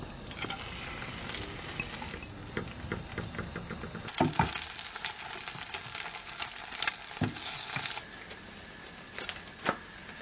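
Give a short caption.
Thin layer of beaten egg sizzling gently in a nonstick frying pan over a gas flame as an egg sheet cooks. A few sharp knocks from the pan and utensils come through.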